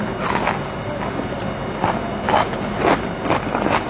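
Close-miked eating of chicken biryani by hand: irregular crisp crunching bites and chewing, sharpest about half a second in and again around two and a half seconds in.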